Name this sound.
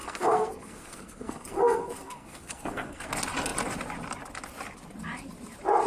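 dog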